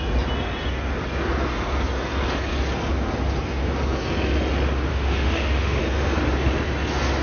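Steady low rumble of road traffic and vehicles.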